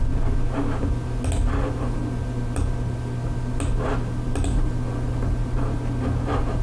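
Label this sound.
computer mouse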